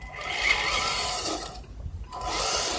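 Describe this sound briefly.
Electric motor and gear drivetrain of an RC crawler truck whirring as it drives over grass, with a few short pauses.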